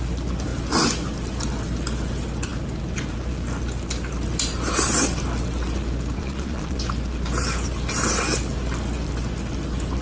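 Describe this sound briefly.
Close-up eating sounds of a person eating bulgogi with glass noodles.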